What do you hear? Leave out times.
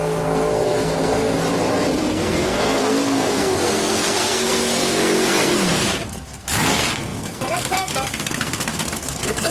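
Drag-racing cars' engines revving hard.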